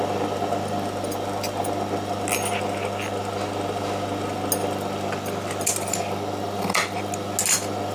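A steady low hum runs throughout. About five and a half to seven and a half seconds in come a few sharp clicks and taps, the sound of the fabric and small objects being handled at the sewing machine table.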